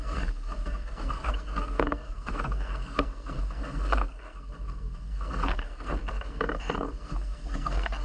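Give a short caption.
Nacra 17 racing catamaran hulls slicing through choppy water at speed: continuous rushing and splashing of water, with constant spray and slaps, over a deep steady rumble.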